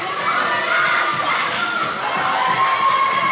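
A crowd of schoolchildren cheering and shouting on the runners in a sports hall, many high voices overlapping without a break.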